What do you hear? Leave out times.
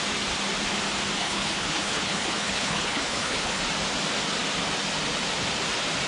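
Waterfall pouring into a pool, a steady rushing hiss.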